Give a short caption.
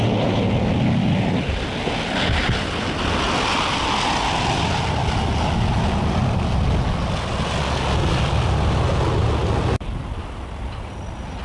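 Wind buffeting the microphone over choppy harbour water, with a fast motor boat passing.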